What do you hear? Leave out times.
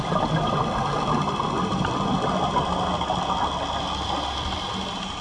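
Underwater rushing and bubbling heard through a camera housing, typical of a scuba diver's regulator breathing and exhaled bubbles.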